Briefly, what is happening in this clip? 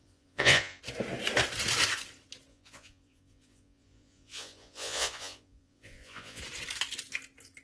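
Raw cabbage leaves crunching and rustling as they are pushed into a cooker pot by hand and turned with a wooden spoon, with scattered light knocks of the spoon against the pot.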